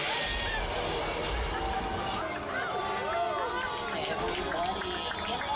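Many overlapping excited voices of tram riders over a loud attraction soundtrack with a deep rumble. The rumble drops away about two and a half seconds in.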